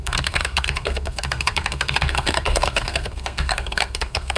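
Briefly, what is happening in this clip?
Typing on a Redragon Anubis low-profile mechanical keyboard with lubed Outemu Brown low-profile tactile switches: fast runs of key clacks broken by brief pauses.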